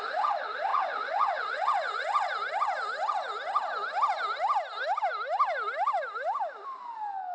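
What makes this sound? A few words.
ambulance siren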